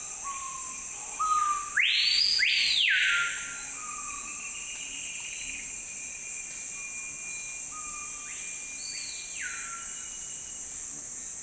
Tauary (Amazonian Rainforest) - Screaming Piha in the Amazonian Rain Forest